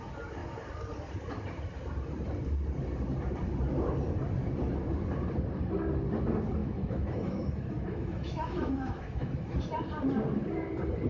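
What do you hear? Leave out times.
5300-series train running through a subway tunnel, heard from inside the car: a steady, loud rumble of wheels on rail.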